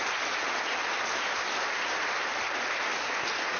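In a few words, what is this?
applause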